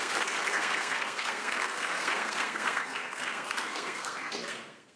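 Audience applauding, a dense patter of many hands clapping that dies away shortly before the end.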